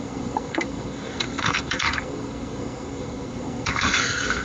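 Computer keyboard typing, faint, in three short runs of keystrokes: one under a second in, a quicker run around two seconds, and one near the end.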